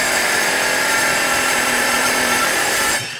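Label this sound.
metal saw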